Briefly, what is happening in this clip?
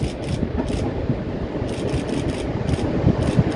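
Approaching PKP ET22 six-axle electric locomotive with a mixed freight train, a low rumble slowly growing louder.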